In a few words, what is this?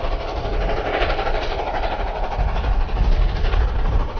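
steam train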